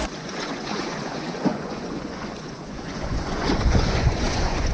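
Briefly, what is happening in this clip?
Wind buffeting the microphone over small sea waves lapping.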